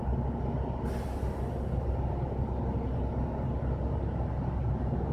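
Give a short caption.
A steady mechanical hum made of several even tones.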